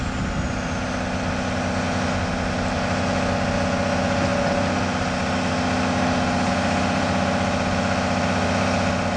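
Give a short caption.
Case CX330 excavator's Isuzu six-cylinder turbo diesel running under hydraulic load as the boom and arm are worked.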